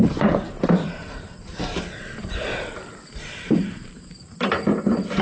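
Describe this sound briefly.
Irregular knocks and clatter from a copper horse weathervane top being handled and slid down over its mast.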